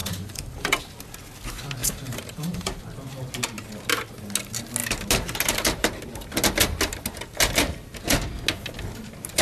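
Irregular clicks and knocks of a CD drive being handled and fitted into the metal drive bay of an open desktop computer case, with cables being pushed onto it. The knocks come thicker from about halfway, and the sharpest comes near the end.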